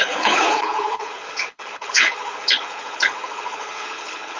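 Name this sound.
embroidery machine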